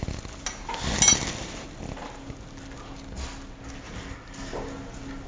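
Light taps and clicks of a fork pricking puff pastry in a dish, with one louder metallic clink against the dish about a second in.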